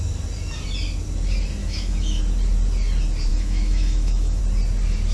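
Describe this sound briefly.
Birds chirping in the background, short scattered calls over a steady low hum.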